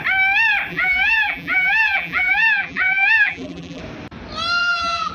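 Indian peafowl calling: a run of six loud honks in quick succession, each rising then falling in pitch, then after a short pause one longer, flatter call near the end.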